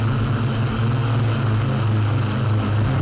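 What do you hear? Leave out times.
Yuneex Q500+ quadcopter's electric motors and propellers running loud and steady in flight.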